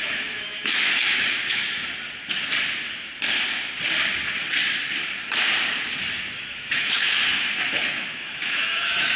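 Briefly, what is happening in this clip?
Padel rally.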